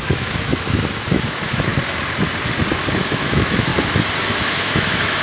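Farm tractor's diesel engine running at low speed as the tractor drives and turns, with a rapid low pulsing.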